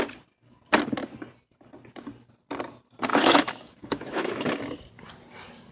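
Irregular bursts of rustling and scraping handling noise as a phone is moved and brushed against clear plastic storage drawers, with short silent gaps between them.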